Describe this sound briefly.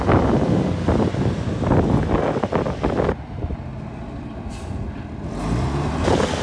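Clark forklift with a hay squeeze attachment running as it drives and turns on a gravel road; the engine sound swells and drops several times.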